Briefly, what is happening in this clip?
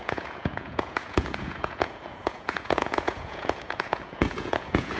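Fireworks going off in a steady stream of sharp bangs and pops, a few much louder than the rest.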